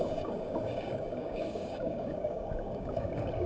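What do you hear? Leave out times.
Steady, muffled water noise picked up by a camera underwater, mostly a low rumbling hiss.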